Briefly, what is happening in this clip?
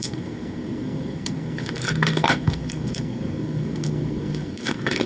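Trading cards being handled by hand: irregular sharp clicks and taps in small clusters with short pauses between.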